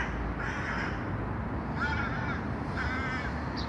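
Crow cawing: four harsh calls, in two pairs about two seconds apart.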